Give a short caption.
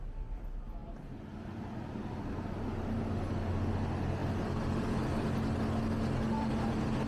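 Interior of an airport apron shuttle bus on the move: engine and road noise in a steady low rumble.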